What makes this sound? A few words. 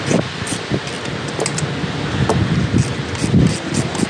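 cordless drill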